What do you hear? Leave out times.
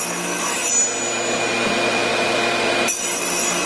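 Radial arm saw with a thin fret-slotting blade running steadily alongside a shop vacuum, cutting fret slots into an ebony fretboard one after another.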